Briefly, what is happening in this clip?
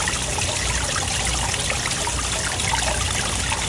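Water trickling steadily, with faint scattered ticks of small splashes.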